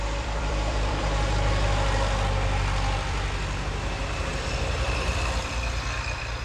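Motor vehicle engine running steadily and close, a loud low hum that holds one pitch throughout.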